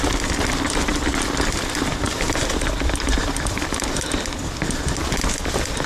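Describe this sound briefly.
Specialized Stumpjumper full-suspension mountain bike riding down a dirt trail: tyres rolling and skidding over dirt and rocks.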